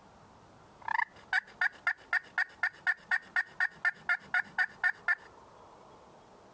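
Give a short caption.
Wild turkey calling.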